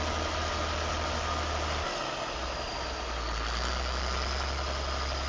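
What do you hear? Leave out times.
Zetor Crystal 16145 Turbo tractor's six-cylinder turbo diesel running as it drives, heard from the bonnet beside the exhaust stack, with a high whine over the engine note.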